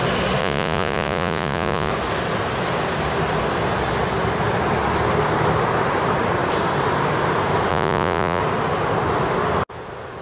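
Steady street traffic noise, vehicles running and passing close by. It cuts off suddenly near the end, leaving quieter, more distant traffic.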